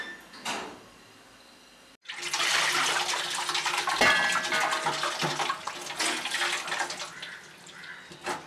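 Water running with dishes and utensils clattering. It starts suddenly about two seconds in, has one sharp ringing clink partway through, and fades out over the last couple of seconds.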